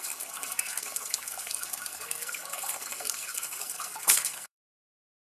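Spring water running steadily from a spring, with a brief knock a little before the sound cuts to silence.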